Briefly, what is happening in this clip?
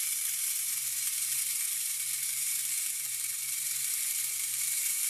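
Clockwork motor of a Japanese tin wind-up Mechanical Animal Barber Shop toy whirring steadily as it drives the barber's arm and tilting chair.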